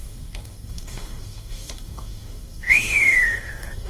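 A single short whistled note near the end, rising briefly and then gliding slowly down over about a second, with faint handling clicks before it.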